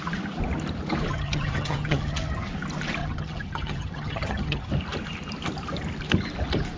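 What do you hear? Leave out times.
Water lapping against the hull of a bass boat, with scattered light knocks and clicks and a low, uneven rumble underneath.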